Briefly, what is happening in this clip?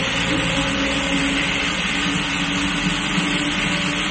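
Water gushing from an open-well submersible pump's delivery pipe into a plastic test drum. The flow gradually quietens as the delivery valve is slowly closed, loading the pump to its working head.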